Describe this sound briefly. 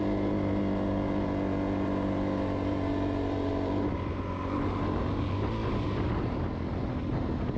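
Suzuki DR-Z400S's 398 cc single-cylinder four-stroke engine running under way on the trail. Engine speed holds mostly steady.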